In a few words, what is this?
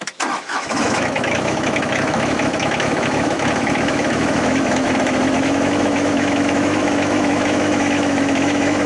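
tractor engine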